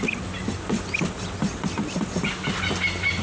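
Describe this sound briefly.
Quail pecking at grain on cardboard and dirt, a stream of small irregular taps, over a steady low buzz.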